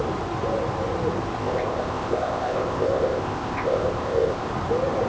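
A pigeon cooing: a run of soft, low coos, each note rising and falling slightly, about one every two-thirds of a second, stopping shortly before the end.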